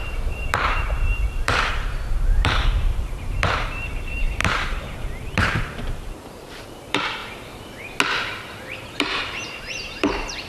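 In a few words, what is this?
axe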